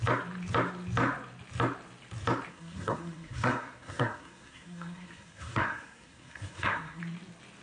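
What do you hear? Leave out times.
Chef's knife chopping an onion on a wooden cutting board.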